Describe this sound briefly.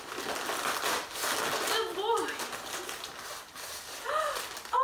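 Australian shepherd whining and yowling excitedly, a run of high calls that slide up and down in pitch, while wrapping paper crinkles and tears as the dog gets into a present.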